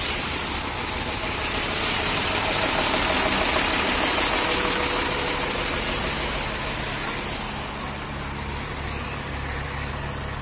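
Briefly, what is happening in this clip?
Diesel engine of an AMW 3118HL tipper truck idling steadily during an HHO engine carbon-cleaning treatment.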